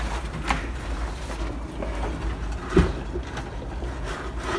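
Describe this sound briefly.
Saanen kid goats eating pellets from plastic bowls: irregular crunching and small clicks as their muzzles knock about in the bowls, over a steady low hum.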